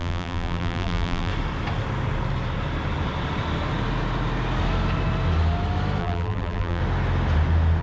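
Dump truck's engine running steadily with a deep hum, a faint whine rising in pitch around the middle. About a second before the end it gets louder, with a strong steady tone.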